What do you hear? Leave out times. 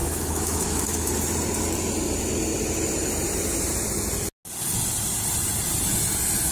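Diesel engines of a New Holland tractor and a Claas Lexion combine harvester running steadily at work in the field.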